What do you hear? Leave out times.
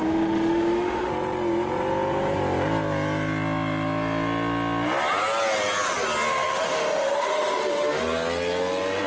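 Yamaha YZR-M1 MotoGP bike's inline-four engine running at a steady fast idle with the bike standing still.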